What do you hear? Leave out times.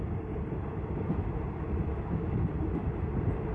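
Passenger train running along the track, heard from on board: a steady rumble of wheels on rail with irregular sharp clacks as the wheels cross rail joints.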